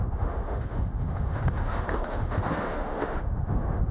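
Wind buffeting the microphone, with a louder stretch of rustling and handling noise in the middle as the camera is turned.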